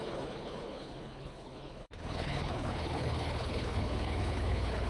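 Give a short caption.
Helicopter rotor and engine noise, loud and steady with a fast beat from the rotor blades.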